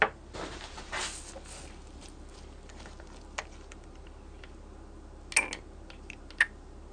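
Small handling sounds from a small amber glass dropper bottle being opened: a few sharp clicks and taps of the plastic dropper cap and glass, with a short rustle about a second in.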